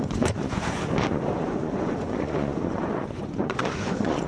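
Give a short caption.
Wind rushing over a 360 camera's microphone as a skier glides downhill, with the hiss of skis sliding on packed snow, swelling and easing with each turn.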